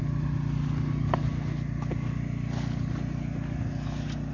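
Small engine of a motorized crop-sprayer pump running steadily at a distance, a constant low hum, with a few faint clicks over it.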